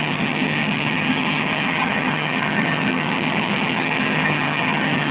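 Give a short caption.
Express train hauled by an electric locomotive running through a station at speed close by, a steady loud rush and rumble of the coaches' wheels on the rails.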